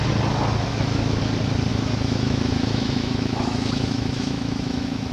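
A steady, low engine hum at a fixed pitch, easing off slightly near the end.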